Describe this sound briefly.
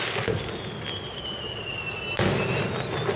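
Aerial firework shells bursting.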